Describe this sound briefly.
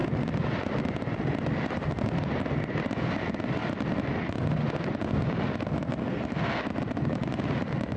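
Fireworks display.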